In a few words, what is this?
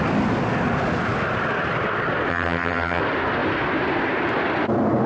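jet aircraft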